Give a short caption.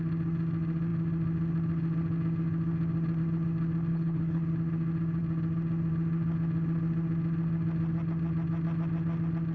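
John Deere T560i combine harvester running at steady working speed while unloading grain: a loud, constant hum on one unchanging low pitch.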